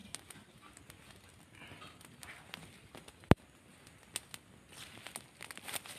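Small fire of dry twigs and grass crackling with scattered pops, and one sharp, loud snap about three seconds in.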